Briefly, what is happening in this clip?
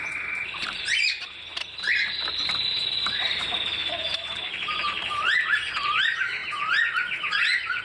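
Cage songbirds singing.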